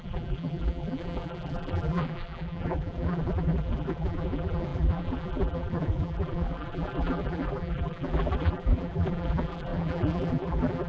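Wind rushing over the microphone on a moving motorcycle, over the steady low hum of its engine cruising along.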